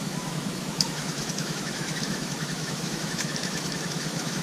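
Fishing reel being cranked as braided line winds onto the spool over a monofilament backing: a faint, steady mechanical whir with light, rapid ticking and one sharper click about half a second in.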